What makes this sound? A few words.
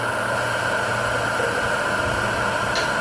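background hiss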